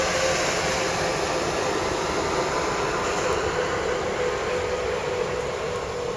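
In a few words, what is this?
train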